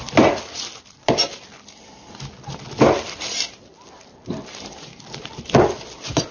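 Knife slicing crosswise through peeled tangerines and knocking on the cutting board, about five sharp chops at uneven intervals.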